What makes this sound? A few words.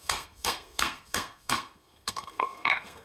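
hammer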